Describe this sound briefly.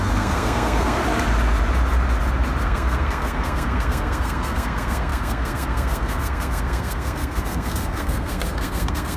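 A wooden-backed shoe brush scrubbed briskly back and forth over a polished black leather shoe, buffing the wax: a continuous run of quick rubbing strokes.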